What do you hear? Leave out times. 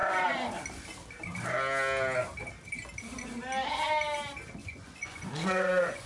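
Sheep bleating over and over, a dozen or more loud calls one after another, some overlapping, each rising and falling in pitch.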